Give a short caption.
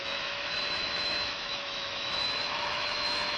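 Vacuum cleaner running steadily, sucking the air out of a large plastic bag to vacuum-seal it. A constant hiss with a steady, even whine.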